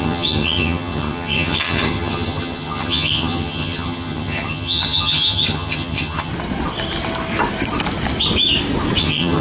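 Wooden chopsticks clinking and tapping against a cut-glass bowl while beating eggs with chopped spring onions, with small birds chirping in the background. Near the end the sound grows louder and noisier as pig brain is scraped into the bowl from a second bowl.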